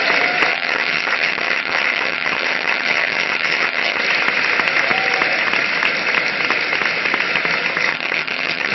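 Large audience applauding: dense, sustained clapping that eases off slightly near the end.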